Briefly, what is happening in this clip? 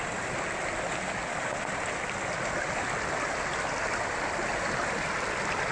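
Shallow, rocky creek running over stones and gravel.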